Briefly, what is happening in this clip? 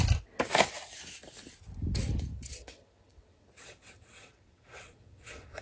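Paper envelope being folded and handled by hand.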